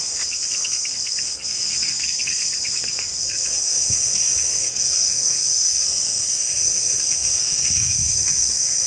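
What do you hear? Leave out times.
Steady, high-pitched chorus of insects, unbroken throughout and stepping up and down in loudness a few times, with a fainter, lower pulsing call beneath it.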